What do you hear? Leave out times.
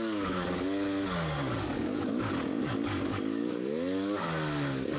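KTM 300 XC TPI two-stroke dirt bike engine revving up and dropping back again and again while riding over sand.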